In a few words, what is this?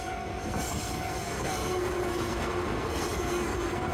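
freight train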